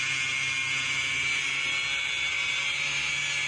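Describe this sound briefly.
Handheld electric angle grinder with a cutting disc cutting through steel angle bar, with a steady high whine.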